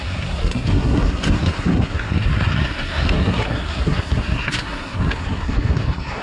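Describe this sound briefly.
Wind buffeting a bicycle rider's action-camera microphone, over a constant low rumble and many small knocks from the bike jolting on a rough, stony road.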